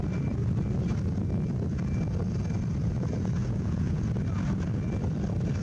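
Steady low outdoor rumble, with faint short high-pitched beeps repeating about every half second that stop near the end.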